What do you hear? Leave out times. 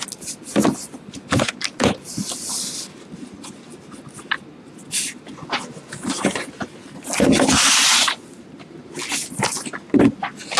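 Cardboard scraping and rustling as a shipping case is opened and card boxes are slid out of it, with short knocks and taps at irregular intervals.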